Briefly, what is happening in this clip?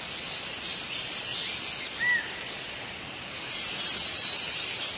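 Songbirds singing in short phrases of quick high chirps and trills over a steady background hiss.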